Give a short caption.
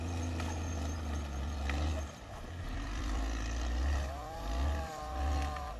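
CAT D6R XL bulldozer's diesel engine working, its pitch rising and falling in waves as it works the ground.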